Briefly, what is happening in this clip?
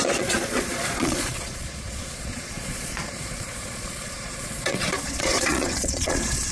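Food sizzling as it fries in a pan, with a utensil scraping and clinking against the pan in several spells of quick strokes as it is stirred.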